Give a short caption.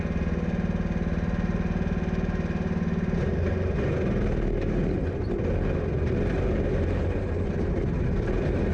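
Off-road go-kart's small engine idling steadily, heard close up from its front bumper.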